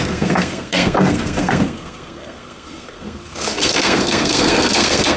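Clicks and knocks from handling a metal elevator gate in a small cab, a short lull, then the gate rattling as it slides open.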